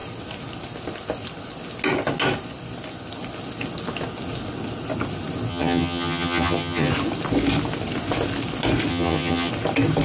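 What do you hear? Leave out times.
Peeled garlic cloves and dried red chillies frying in hot mustard oil in a pan, a steady sizzle. A wooden spatula stirs through them, scraping and knocking on the pan several times.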